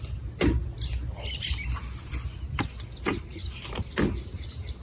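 Four sharp knocks at uneven intervals, with faint bird chirps in between.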